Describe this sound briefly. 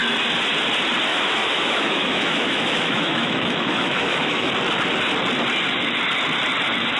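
Steady, loud rushing noise with no distinct knocks or impacts, from the audio of a locomotive cab camera recording a collision with a truck on the track.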